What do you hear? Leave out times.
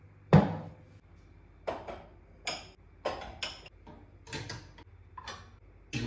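Dishes, pots and cutlery being handled and put away in a kitchen.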